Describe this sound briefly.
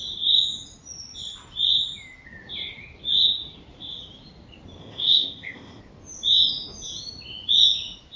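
Small birds chirping.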